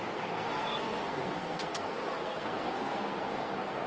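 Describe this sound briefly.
Rubber-tyred replica-trolley bus driving past on a city street: a steady engine and road noise.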